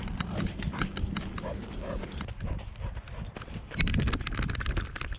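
A Brittany spaniel running: quick footfalls and the knocking of the back-mounted GoPro harness, an uneven stream of thumps and clicks that gets louder about four seconds in.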